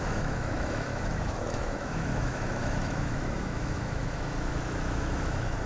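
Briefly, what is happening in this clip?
Motorcycle engine running steadily as the bike is ridden slowly, with a continuous low rumble.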